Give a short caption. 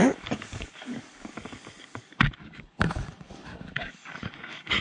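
Irregular footsteps and scuffs on stony dirt ground, mixed with a few sharper knocks and clicks.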